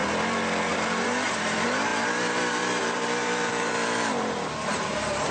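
A vehicle's engine being driven hard: it comes in suddenly, climbs in pitch about two seconds in, holds steady, then drops back a little past four seconds.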